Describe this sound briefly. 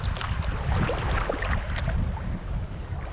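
Strong wind buffeting the microphone over choppy water, with irregular splashing and lapping of waves.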